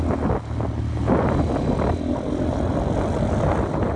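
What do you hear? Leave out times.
Honda XR125's single-cylinder four-stroke engine running steadily as the motorcycle is ridden over a rough dirt track, with frequent knocks and rattles.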